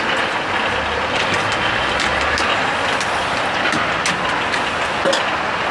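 Steady outdoor background noise like distant traffic, broken by about eight sharp metallic clicks and clanks at irregular intervals, typical of a neighbourhood ironworks.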